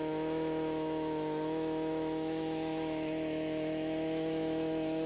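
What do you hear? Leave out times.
Maruyama MB263 brush cutter's 26cc two-stroke engine idling.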